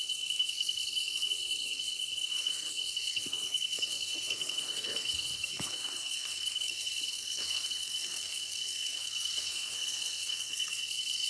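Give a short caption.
Night insect chorus: a steady high-pitched trill with faster pulsing calls above it. A few faint rustles come through.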